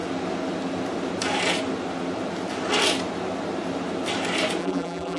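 Razor blade scraping along the edge of a glued veneer patch on a wooden cabinet, trimming it flush: about four short, scratchy strokes with pauses between them.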